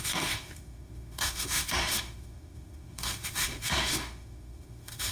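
Kitchen knife slicing an onion into rounds on a plastic cutting board: a few separate sharp cuts a second or two apart, the blade knocking on the board, the loudest about four seconds in.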